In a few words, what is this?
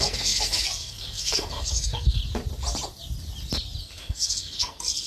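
mud mixing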